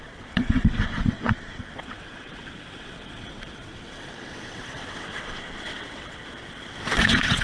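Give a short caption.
Breaking surf and whitewater washing and splashing over a GoPro at the water's surface, in irregular bursts of splashing with calmer stretches of washing foam between.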